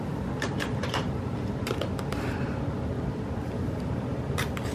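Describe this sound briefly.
Light handling of paper stickers and washi tape at a desk.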